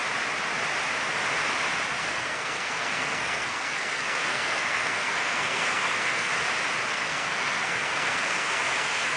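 Heavy rain and hail pouring down in a violent storm: a loud, steady rushing hiss that cuts off suddenly near the end.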